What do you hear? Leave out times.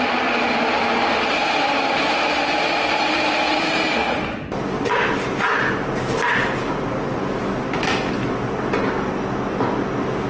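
Kitchen food preparation.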